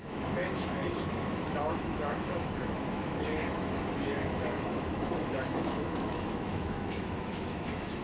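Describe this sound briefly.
Steady rumble and hum of a moving vehicle heard from inside.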